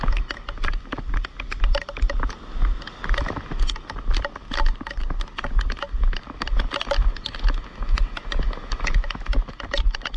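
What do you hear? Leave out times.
Raindrops ticking fast and irregularly on an action camera's housing, over the low rhythmic thuds of walking footsteps on wet sand.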